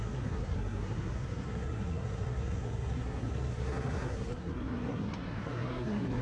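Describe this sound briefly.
Motorcycle engine running with road noise.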